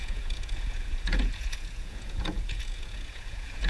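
An eight-oared rowing shell under way: oars knock in their oarlocks and blades splash in the water, with three sharp knocks. A low wind rumble on the microphone runs underneath.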